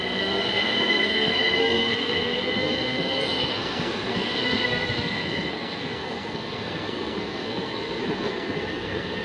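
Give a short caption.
Class 375 Electrostar electric multiple unit pulling away and accelerating past, with a rising whine from its traction equipment and steady high-pitched tones over the running noise of the wheels.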